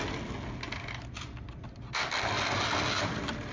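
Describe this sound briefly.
Vengeance toy RC car's small electric drive motor and gears whirring in three bursts as it is driven by remote.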